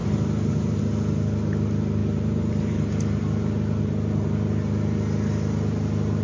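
A steady low mechanical hum, made of several even tones that hold the same pitch throughout.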